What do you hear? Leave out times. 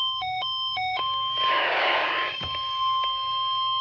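A Midland handheld radio's speaker sounding a weather alert, signalling a tornado warning. It beeps back and forth between two pitches.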